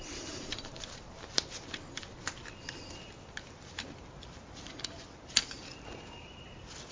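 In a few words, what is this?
pliers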